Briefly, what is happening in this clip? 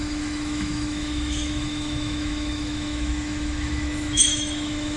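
Steady hum of running insertion-press machinery, holding one pitch over a low rumble. Light, sharp metallic clicks with a short ring come at irregular intervals, about eight in all, as pneumatic fittings and hoses are handled.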